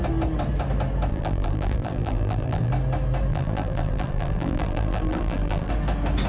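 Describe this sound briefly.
Fairground ghost train car running along its steel track: a fast, even clatter of the wheels over the rails throughout, over a steady low hum.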